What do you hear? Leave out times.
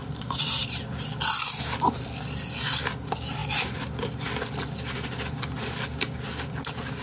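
Raw apple slices being bitten and chewed, crisp crunches that come in clusters.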